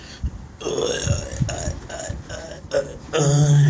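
A man burping: a long, deep burp starting about three and a half seconds in is the loudest sound, after a shorter, wavering vocal sound earlier on.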